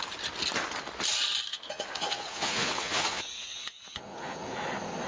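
Charcoal lumps and a wire grill grate clinking and knocking in a small steel brazier as the fire is laid. A little over halfway through this gives way to a steady hiss as a gas torch is played onto the charcoal to light it.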